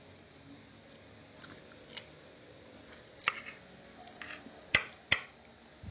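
Metal spoon clicking and scraping against a plate while scooping rice, a few sharp clicks with the loudest two close together near the end.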